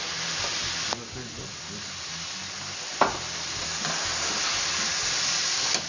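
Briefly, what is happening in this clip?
Minced veal with dark soy sauce sizzling steadily in a hot frying pan as it is stirred with a spatula, with a few sharp clicks of the spatula against the pan.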